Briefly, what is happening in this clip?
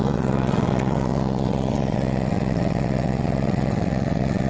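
Small engine running steadily at an even speed, driving the pump that is draining the fish pond.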